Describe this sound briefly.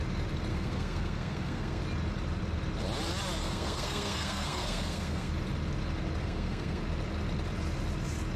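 Bucket truck's engine running steadily with a low rumble, the engine kept running to power the raised aerial boom.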